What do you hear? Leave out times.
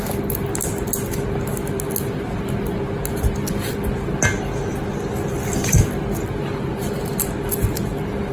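Shrimp being peeled by hand.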